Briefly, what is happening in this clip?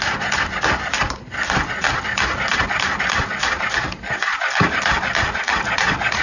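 Kitchen knife rapidly chopping green onions on a bamboo cutting board.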